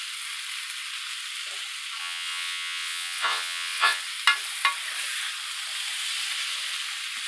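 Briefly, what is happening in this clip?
Tempe stir-frying in sweet soy sauce in a black wok: a steady sizzle, with a metal spatula scraping and clinking against the pan.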